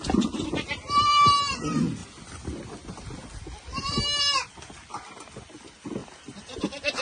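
Young goat bleating twice: a long, high bleat about a second in and a shorter one about four seconds in.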